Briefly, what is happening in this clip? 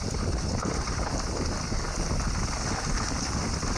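Mountain bike descending a dirt singletrack, heard from the rider's camera: wind buffeting the microphone over the rumble of tyres on dirt, with frequent clicks and rattles from the bike over bumps.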